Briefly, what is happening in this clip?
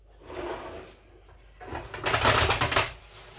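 Scattered knocks and clicks of kitchen things being handled.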